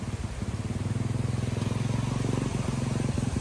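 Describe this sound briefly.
Motorcycle engines with a steady rush of stream water.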